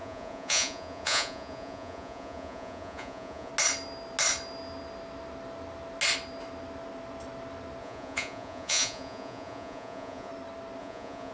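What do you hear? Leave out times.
Hammer blows on a hand-held steel punch set in the loop of a hot forged bottle opener on an anvil.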